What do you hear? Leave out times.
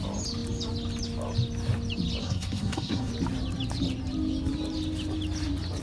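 Chickens clucking.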